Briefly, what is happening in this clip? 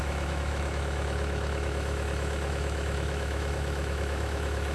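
Bobcat skid-steer loader's diesel engine running steadily while the loader lifts a gable truss, a constant low hum throughout.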